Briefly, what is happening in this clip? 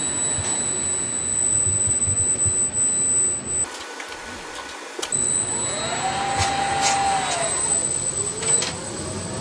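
Automated warehouse conveyor machinery running as it carries bicycles on overhead hooks: steady mechanical hum and hiss with a sharp click early on, changing abruptly at several edits.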